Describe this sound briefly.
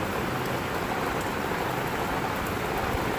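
Heavy rain pouring down steadily, an even hiss with scattered drop ticks.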